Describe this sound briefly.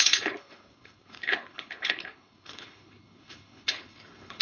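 Torque wrench being worked on the brake disc bolts of a motorcycle wheel.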